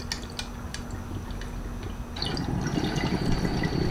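Water in a glass dual recycler dab rig bubbling faintly as a draw is pulled through it, starting about two and a half seconds in.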